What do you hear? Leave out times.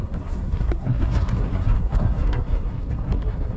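Strong gusty wind buffeting a small backpacking tent, a heavy rumble on the microphone with frequent sharp snaps and flaps of the tent fabric.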